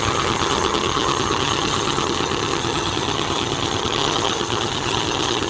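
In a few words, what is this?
tractor engine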